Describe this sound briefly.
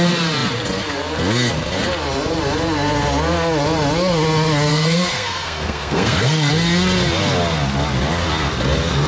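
Enduro dirt bike engines revving rapidly up and down in short blips of the throttle.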